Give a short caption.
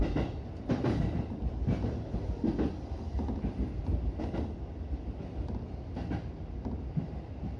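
JR East E231-series electric commuter train running, heard from inside the cab: a steady low rumble of wheels on rail.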